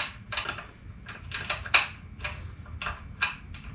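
A dozen or so short, irregular metallic clicks and scrapes, about three a second, as a bolt is worked against the turbocharger mounting flange of a Detroit Diesel 6-71. The bolt is not lining up with the holes and will not go through.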